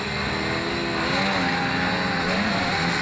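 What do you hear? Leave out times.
Several dirt bike engines revving and pulling away together at a motocross race start, the rider's own bike the loudest, its pitch rising and falling as it accelerates.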